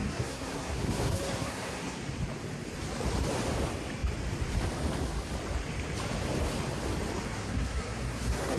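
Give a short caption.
Small waves washing onto a rocky, sandy shore, with wind gusting across the microphone as an uneven low rumble.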